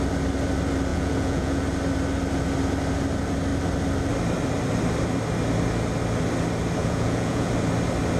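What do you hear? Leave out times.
Single-engine light aircraft's engine and propeller running steadily in flight, heard from inside the cockpit.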